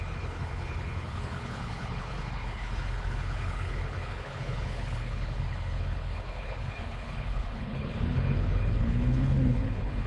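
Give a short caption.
Street traffic.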